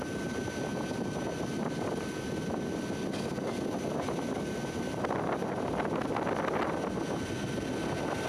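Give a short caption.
Steady rumble of an express train on the move, heard from aboard.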